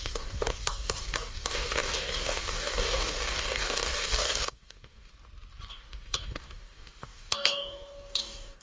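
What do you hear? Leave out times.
Eggs sizzling loudly as they fry in a small steel pan over an open wood fire, with metal stirring and scraping in the pan.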